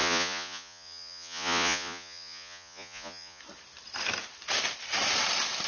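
A steady high insect buzz, with rustling noises that come and go: a longer stretch at the start, a short one about one and a half seconds in, and another near the end.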